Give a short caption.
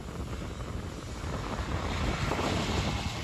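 Class 66 diesel-electric locomotive.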